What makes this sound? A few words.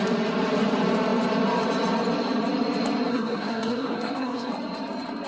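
engine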